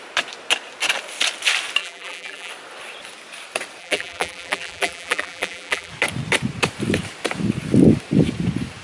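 A wooden stick jabbed again and again into dry, ashy soil to dig a hole: a run of sharp, scratchy strikes about two or three a second, with a short lull about two seconds in. From about five and a half seconds in, duller thumps come with the strikes.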